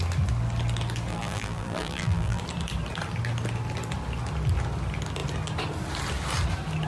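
A crowd of cats crunching dry food pellets: dense, irregular crisp clicks of many mouths chewing at once, over a steady low rumble.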